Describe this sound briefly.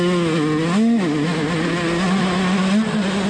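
A 125-class motocross bike's engine racing at high revs, its pitch climbing and dropping over and over as the rider accelerates and rolls off around the track.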